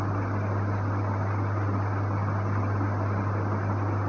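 Steady low-pitched hum with an even hiss behind it: constant background room noise, without speech.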